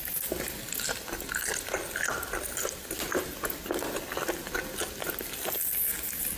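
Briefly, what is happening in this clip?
A person chewing and biting into steamed snake, with many short crunches and clicks.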